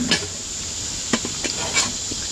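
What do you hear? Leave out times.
Cast iron pot and lid clanking against each other and on a wire grate as the lidded pot is set over a campfire.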